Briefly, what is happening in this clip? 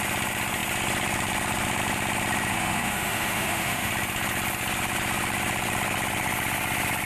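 A sawmill band saw driven by belt from a stationary engine, running steadily with a fast, even pulse and a constant whirr of the machinery.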